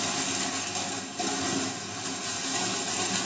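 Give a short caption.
Marbles rolling and clattering along the stainless steel wire tracks of a tabletop rolling ball sculpture: a continuous rattling rumble with sharp clicks.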